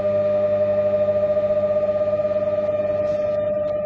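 A steady droning hum made of a few held tones, fading slowly.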